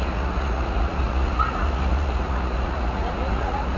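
Busy city street traffic: a steady low rumble of engines and tyres at an intersection, with faint voices of passers-by.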